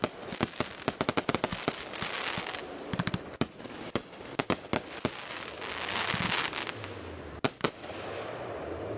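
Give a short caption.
Fireworks going off: a steady run of sharp bangs and pops from launches and bursts, with crackling in between.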